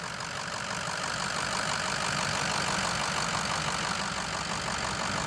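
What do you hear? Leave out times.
Ford F550 truck engine idling steadily, heard up close under the open hood.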